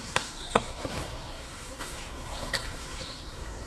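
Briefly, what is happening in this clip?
Knife slicing boiled beef tongue on a wooden cutting board, with a few separate sharp knocks of the blade against the board.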